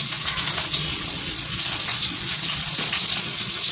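Chopped green chillies sizzling in hot oil in a frying pan: a steady hiss with scattered crackles and pops.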